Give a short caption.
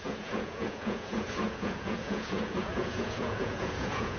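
Steam locomotive moving slowly past at close range.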